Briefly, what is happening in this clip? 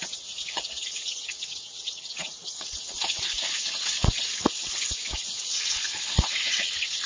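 Sliced onions and whole red chillies sizzling in hot oil in an aluminium frying pan as they brown for a tadka, a steady hiss. Scattered taps and scrapes come from a wooden spatula stirring them against the pan.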